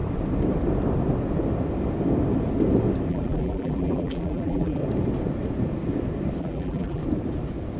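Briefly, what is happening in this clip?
Thunderstorm.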